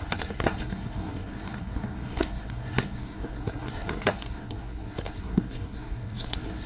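Irregular clicks, taps and light scraping as a Bernese mountain dog in a clear plastic medical cone tries to get at a dental treat on a hardwood floor: the cone's rim and the treat knock and rub on the boards, with some biting at the treat.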